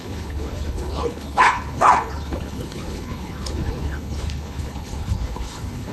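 A small dog barking twice, about half a second apart, roughly one and a half seconds in, over the steady murmur of a walking crowd's voices.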